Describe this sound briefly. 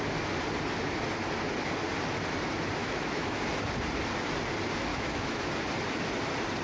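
Steady rain falling: a continuous, even hiss of drops that holds the same level throughout.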